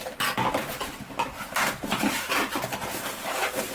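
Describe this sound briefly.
An outdoor light fixture being unpacked by hand from its cardboard box and plastic bag.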